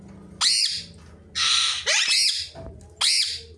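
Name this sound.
parakeet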